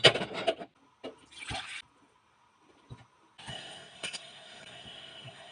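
Steel cooking pot clattering as it is set down on a gas stove's burner grate, with water sloshing inside, and a shorter scrape after it. About three and a half seconds in a steady hiss sets in, broken once by a sharp click.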